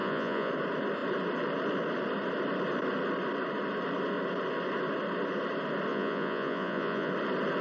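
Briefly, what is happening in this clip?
Loud, steady engine-room din of banks of Caterpillar diesel generator engines running, an even noise without a distinct beat.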